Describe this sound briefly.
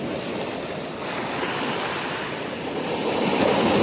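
Ocean surf.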